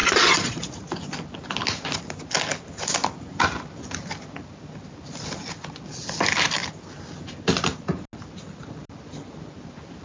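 Light plastic clicks and rustles of trading cards being handled and slid into a clear plastic card holder, the loudest rustles about half a second in and again near six and a half seconds in; the sounds stop about seven and a half seconds in.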